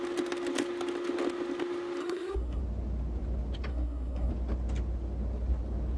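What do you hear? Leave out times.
LEGO Technic plastic parts clicking and snapping as pieces are pressed together and fitted by hand, a rapid, irregular run of sharp clicks.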